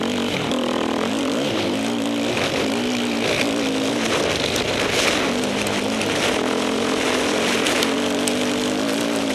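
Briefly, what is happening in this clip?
Off-road motorcycle engine revving up and down repeatedly as it is ridden over a trail, under a constant rush of wind and riding noise, with a few sharp knocks.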